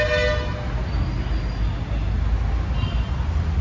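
A vehicle horn toots once briefly at the start, over a steady low rumble of background traffic.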